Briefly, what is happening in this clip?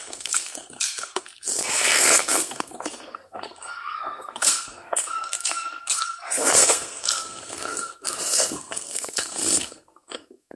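Close-up eating sounds: chewing, lip smacks and crunchy bites as rice and pickle are eaten by hand with raw spring onion.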